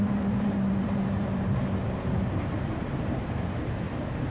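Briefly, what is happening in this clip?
Monorail train running, heard from inside the passenger car: a steady rumble.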